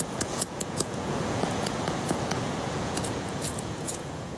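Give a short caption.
Machete blade knocking on a fire-charred coconut shell to crack it open.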